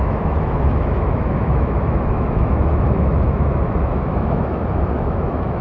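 Steady low rumble of road traffic on the bridge, an even noise with no distinct events.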